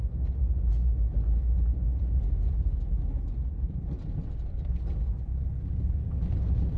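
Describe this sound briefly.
Steady low rumble of road and engine noise from a car driving through city streets.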